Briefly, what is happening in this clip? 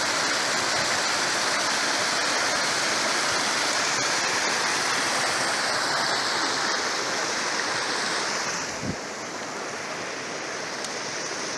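Small woodland stream cascading over rocks in little waterfalls, a steady rushing and splashing of water.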